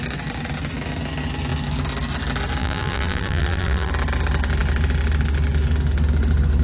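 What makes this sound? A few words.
truck engine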